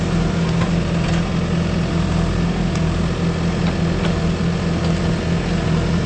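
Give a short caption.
Engine running steadily.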